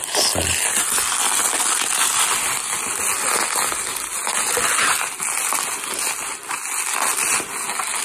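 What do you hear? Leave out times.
Plastic bubble wrap being crumpled and pulled off a package by hand: continuous irregular crinkling and rustling.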